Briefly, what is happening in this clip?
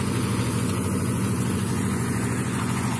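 Engine of a hydraulic auger drilling rig running steadily at constant speed, a loud even drone with no change in pace.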